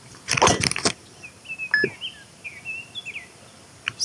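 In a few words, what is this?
golf drive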